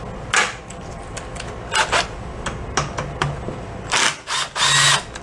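Cordless power driver spinning briefly, about four and a half seconds in, backing out a screw from a small engine's ignition coil. Before it come a few light clicks and knocks of tools being handled, and a sharper knock just before the motor starts.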